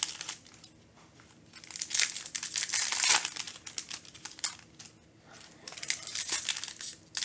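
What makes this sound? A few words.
card pack wrapper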